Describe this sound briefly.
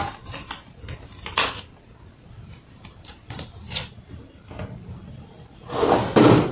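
Sheets of paper rustling and crinkling as they are folded and creased by hand, in short crackly bursts.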